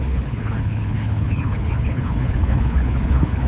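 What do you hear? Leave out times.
Hyundai car's road and engine noise heard from inside the cabin while driving: a steady low rumble.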